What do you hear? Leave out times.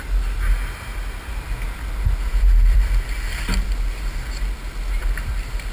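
Low rumble of wind and handling on a GoPro's microphone, with scattered small clicks and knocks.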